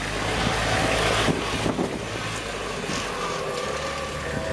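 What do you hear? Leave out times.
Kubota RTV utility vehicle's three-cylinder diesel engine running as the vehicle pulls away.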